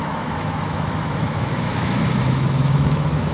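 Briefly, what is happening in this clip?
Patrol car engine running close by as the car pulls up.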